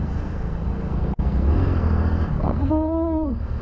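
Hero Splendor motorcycle's small single-cylinder engine running steadily while riding, with wind noise over it and a short voiced sound from the rider about three seconds in.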